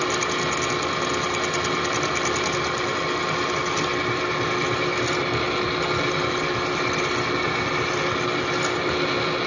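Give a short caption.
Vertical milling machine's spindle running steadily, driving a twist drill that bores a cross hole through a round shaft. It makes an even whine with a couple of faint clicks.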